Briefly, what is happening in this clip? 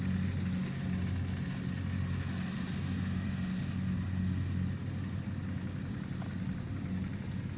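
Single-cylinder diesel engine of a two-wheel walking tractor running under load while it hauls a trailer of rice sacks through mud where it is stuck.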